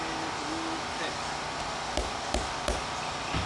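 Three sharp slaps of hands on a newly fitted car windshield, about a third of a second apart, followed by a softer one, as the glass is pressed and patted into place.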